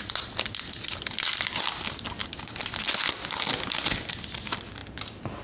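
Plastic baseball-card pack wrapper crinkling as the pack is opened and the cards are slid out: a dense run of sharp crackles that thins out near the end.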